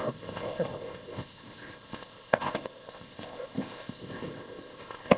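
Steady high chirring of night insects, with two sharp knocks about three seconds apart standing out above it.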